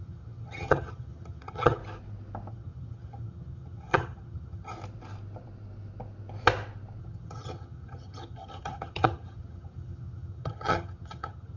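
Kitchen knife cutting through firm kenger (Gundelia) stems and knocking on a wooden cutting board: sharp chops at irregular intervals, a second or two apart, between softer scraping cuts. A low steady hum runs underneath.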